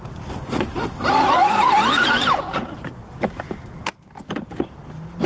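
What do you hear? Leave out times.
Plastic ride-on toy car driving over bumpy dirt: its electric drive whines with a wavering squeal, and the plastic body knocks and rattles on the bumps.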